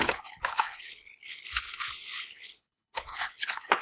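Plastic wrapping crinkling and a cardboard box being handled, in several short crackling bursts with a brief pause near the end.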